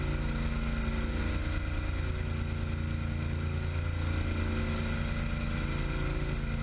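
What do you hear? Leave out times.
Motorboat engine running steadily at speed, running smoothly, with the churning prop wash of the wake.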